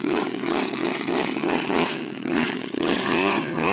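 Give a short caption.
A radio-controlled model airboat's small engine and caged propeller running.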